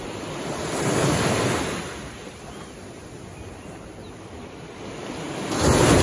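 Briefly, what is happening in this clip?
Small waves of a calm sea washing in on a rocky shore.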